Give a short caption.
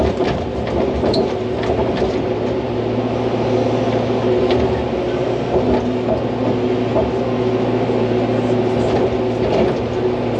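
Hydraulic excavator's diesel engine running steadily while it digs, with a few sharp knocks scattered through.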